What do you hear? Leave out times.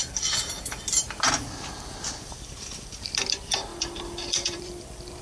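Scattered light metal clicks and taps as steel toe clamps and a small steel plate are shifted and set on a cast-iron drill press table.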